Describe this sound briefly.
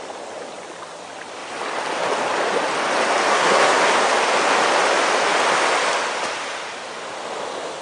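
Ocean waves breaking and washing in.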